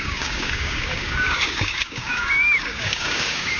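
Splashing of children playing in shallow seawater, with high children's voices calling out throughout.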